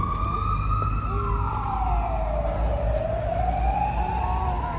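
Emergency-vehicle siren wailing: a single tone that slides slowly up, sinks to a low point about halfway through, and climbs again, over a low rumble.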